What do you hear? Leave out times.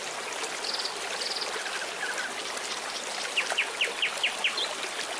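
Shallow river rushing and splashing over a stony bed in a steady, even rush of water.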